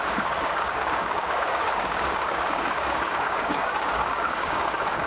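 Train running along the line, heard from aboard: a steady, even rush of wheel-on-rail and running noise.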